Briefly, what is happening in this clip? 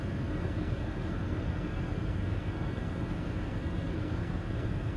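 Helicopter in steady cruise flight heard from inside the cockpit: a constant low rumble of engine and rotor with a steady whine above it, unchanging throughout.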